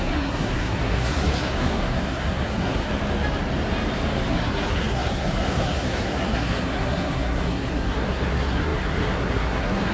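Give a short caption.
Street traffic: car engines running and passing in a steady low rumble.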